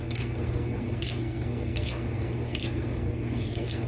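Malunggay (moringa) leaflets being stripped off their stems by hand: about six faint, crisp little snaps spread over a few seconds, over a steady low hum.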